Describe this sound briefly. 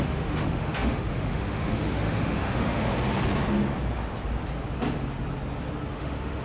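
City street traffic: vehicle engines running with a steady low hum and road noise, and a couple of short knocks.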